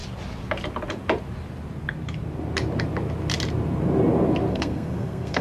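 Light, irregular clicks and taps of the front brake master cylinder and its clamp being handled and seated on a motorcycle handlebar, with a brief rustling scrape about four seconds in.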